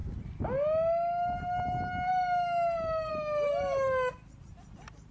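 A single long horn blast lasting about three and a half seconds. It swoops up at the start, then slowly sags in pitch before cutting off suddenly. The horse's hoofbeats thud underneath.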